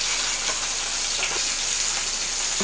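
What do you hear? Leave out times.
Fish pieces shallow-frying in oil on an iron tawa: a steady sizzle that cuts in abruptly a moment in, with a few light clicks and scrapes of a steel spatula.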